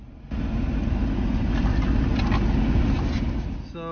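A steady low rumble of a running vehicle, with a few faint clicks, starting abruptly about half a second in.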